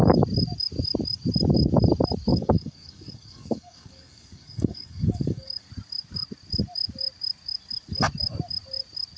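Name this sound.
insect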